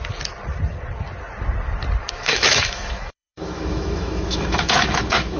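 A plastic chip bag crinkling with scattered rustles, then a run of light clicks and clatters as a cat's paw knocks at makeup items in a plastic organizer.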